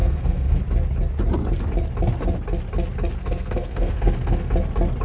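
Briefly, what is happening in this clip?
Fishing boat's engine idling: a steady low rumble with a regular beat.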